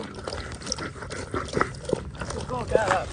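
German shepherd lapping water from a collapsible bowl: a quick run of wet laps. A brief voice is heard near the end.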